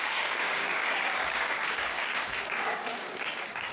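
Audience and performers applauding. The clapping is dense at first, then thins out and fades toward the end.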